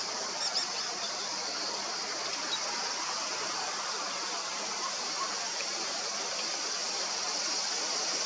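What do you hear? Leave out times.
Steady outdoor background hiss with a high, even drone.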